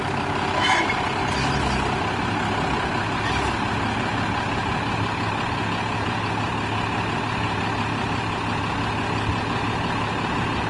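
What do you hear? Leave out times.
Freightliner FL70's Cummins ISB 5.9 L inline-six diesel idling steadily.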